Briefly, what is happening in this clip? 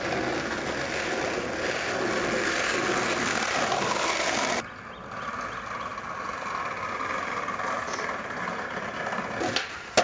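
Skateboard wheels rolling over tarmac and brick paving, a steady gritty rumble that breaks off and changes abruptly several times.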